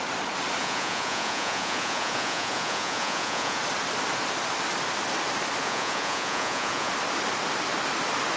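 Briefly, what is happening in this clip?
Whitewater rapid: river water pouring over rocks and churning in a hole, a loud, steady rush that does not change.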